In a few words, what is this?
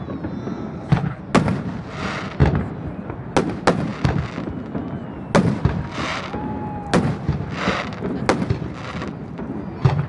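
fireworks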